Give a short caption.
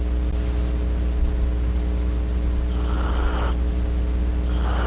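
Steady electrical mains hum on the barn owl nest camera's audio.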